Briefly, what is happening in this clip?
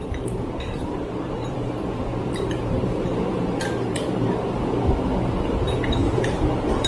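Metal spoons clinking and scraping against small glass bowls, a dozen or so short clinks at irregular intervals, over the steady hum of an electric fan.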